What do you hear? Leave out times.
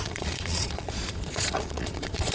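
Clear plastic deli container and plastic bag being handled, crinkling and crackling in irregular sharp clicks.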